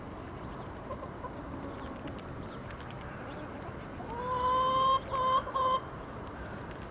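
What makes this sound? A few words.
chicken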